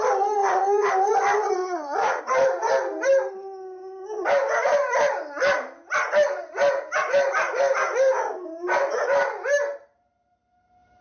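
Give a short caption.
Two German Shepherds howling together, long wavering howls that rise and fall in pitch. They come in several bouts with short breaks between them.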